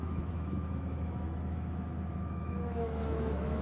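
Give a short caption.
Volvo EW160 wheeled excavator's diesel engine running steadily while the arm swings its ditch-mowing bucket.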